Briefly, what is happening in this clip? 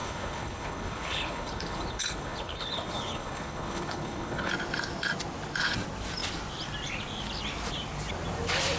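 Steel parts of a manual chain hoist's housing being handled and fitted together.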